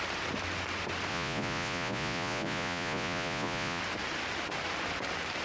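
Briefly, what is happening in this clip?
Steady rain falling.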